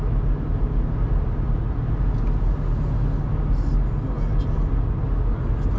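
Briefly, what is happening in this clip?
Steady low road and engine noise inside a BMW X5's cabin cruising at highway speed, mostly tyre rumble and engine drone.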